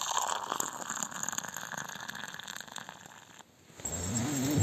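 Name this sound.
pouring water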